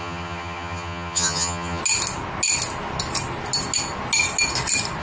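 Metal spoon clinking irregularly against a glass bowl while stirring a pork bouillon cube into hot water to dissolve it. The clinks begin about one and a half seconds in and come in a quick, uneven run of about fifteen.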